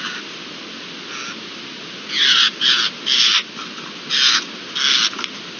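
Eurasian jays giving harsh, rasping screech calls: a couple of faint ones, then about six loud screeches in quick succession from about two seconds in.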